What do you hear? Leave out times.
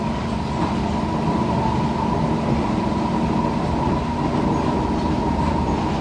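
Interior running noise of an SMRT C651 Siemens metro train.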